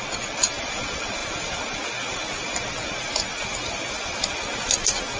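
Light clicks of the Ontario Rat-1 folding knife's steel parts knocking together as blade and liners are fitted by hand: a few faint ticks, then two sharper clicks about four and a half seconds in, over a steady hiss.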